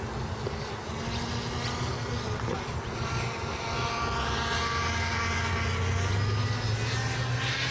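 Motor and propeller of an RC powered paraglider buzzing in flight, its pitch swelling and rising then falling back around the middle. A single faint click about three seconds in and a brief rush of noise near the end.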